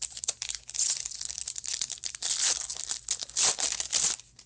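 Foil wrapper of an Upper Deck Artifacts hockey card pack crinkling loudly as it is torn open and peeled off the stack of cards. The crackling runs from about a second in until shortly before the end, after a few light clicks.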